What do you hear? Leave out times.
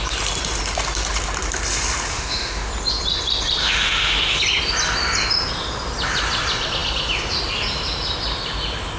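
Songbirds singing in the spring morning chorus: repeated short trilled phrases, several of them falling in pitch, over a steady low rumble.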